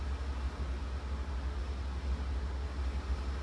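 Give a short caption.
Amtrak GE Genesis diesel-electric locomotive idling at a standstill, a steady low rumble.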